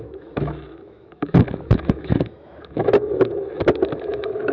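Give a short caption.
Cyclocross bike ridden fast over a bumpy grass course: a loud, steady rumble with constant rattles and knocks from the bike over the ground.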